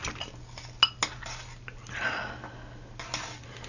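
Chopsticks clicking and scraping against ceramic bowls and a metal baking tray while saucy instant noodles are picked up, in a scatter of light clinks. A sharp, ringing clink about a second in is the loudest.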